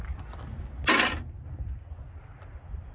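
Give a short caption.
A few sharp knocks and clunks from things being handled around the car.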